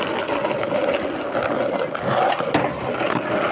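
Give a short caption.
Skateboard wheels rolling over rough concrete, a steady rolling rumble.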